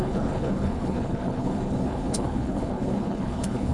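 Steady low rumble of a car idling, heard from inside the cabin, with two faint clicks about two and three and a half seconds in.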